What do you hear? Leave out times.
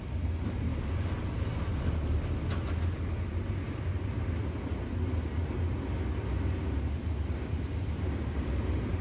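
City bus engine running steadily, heard from inside the bus as a low hum under road noise.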